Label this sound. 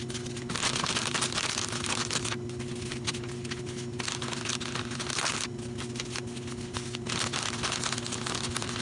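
packaging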